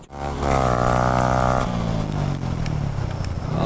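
Yamaha R15 sport bike's single-cylinder engine running on the move. The sound drops out briefly just after the start, then the engine note rises a little and holds steady for about a second and a half before blending into a noisier mix of engine and road.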